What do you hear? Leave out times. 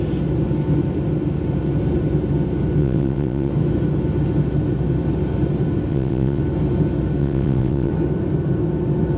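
Steady drone of a Boeing 757-200's jet engines and rushing air heard inside the passenger cabin during the climb after takeoff: a low rumble with faint steady whining tones.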